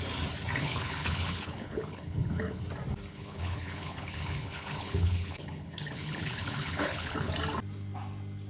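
Kitchen tap water running into a stainless steel sink while a plastic basin is rubbed and rinsed by hand under the stream, with a few low knocks. The water sound stops abruptly about seven and a half seconds in, leaving a quieter steady hum.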